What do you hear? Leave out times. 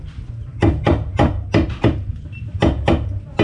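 Knife chopping food on a cutting board.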